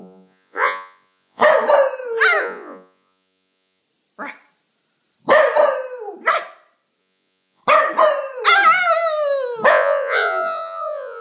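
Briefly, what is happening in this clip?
Dachshund puppy howling over and over, each howl starting with a sharp bark and sliding down in pitch.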